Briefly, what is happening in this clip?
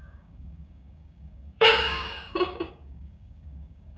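A woman's breathy gasps and sighs of reaction, three short bursts with her hand over her mouth.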